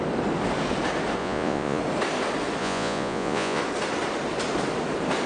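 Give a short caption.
New York City subway train of stainless steel cars running into and along an underground station platform, with a steady loud rush and rumble of steel wheels on rail.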